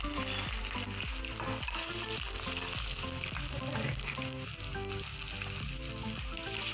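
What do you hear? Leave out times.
Garlic and green chilies sizzling in hot oil in a steel kadai.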